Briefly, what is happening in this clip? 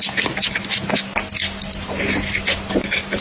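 Close-miked eating of a soft sponge cake roll: bites, wet chewing and mouth smacks, many short, irregular clicks, with a low steady hum underneath.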